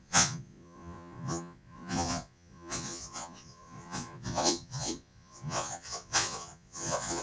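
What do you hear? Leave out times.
Computer keyboard typing: faint keystrokes in quick, irregular bursts with short pauses between them.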